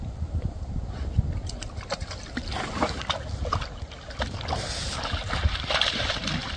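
A puppy wading and paddling through a muddy pond, water sloshing and splashing, loudest about five to six and a half seconds in as it splashes at the edge of the water.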